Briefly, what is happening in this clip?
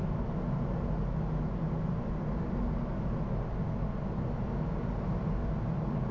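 Steady low engine drone of a moving vehicle, an unbroken hum with no change in pitch or level.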